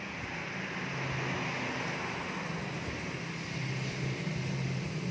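A steady low hum over an even background hiss, growing slightly louder toward the end; no distinct knife cuts stand out.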